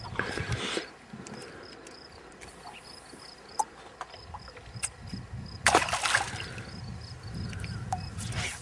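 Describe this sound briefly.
Water splashing and sloshing in three short bursts.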